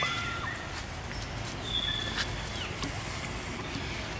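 Thin, high-pitched cries of a young long-tailed macaque. One falls in pitch right at the start; another is held for about half a second around two seconds in, then drops.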